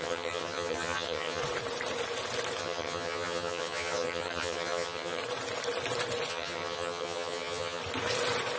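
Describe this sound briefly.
Pork spare ribs simmering in a thick catsup-and-cola sauce, the sauce bubbling and crackling steadily in the pan, with a faint steady hum underneath.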